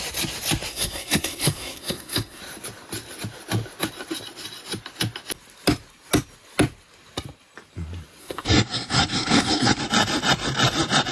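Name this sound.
knife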